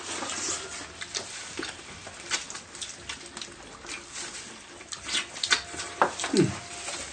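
People chewing and gnawing roast lamb ribs: a string of wet mouth clicks and lip smacks, with a short falling 'mm' from a man about six seconds in.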